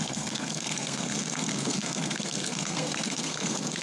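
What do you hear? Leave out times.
Fountain jets falling and splashing into a shallow water channel: a steady, dense spatter of droplets full of small sharp ticks.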